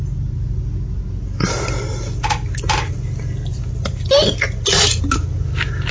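A glass nail polish bottle handled on a table and its cap unscrewed: scattered clicks, taps and short scrapes, busiest and loudest about three and a half to five seconds in, over a steady low room hum.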